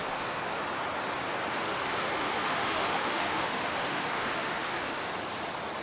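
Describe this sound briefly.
Crickets chirping: a high chirp repeated evenly and without a break, over a soft hiss that swells and fades a few times.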